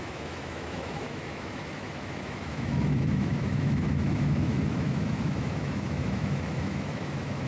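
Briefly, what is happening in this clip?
Steady rain.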